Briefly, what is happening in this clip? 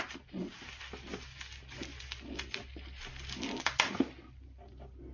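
Plastic packaging being cut open with a dull knife.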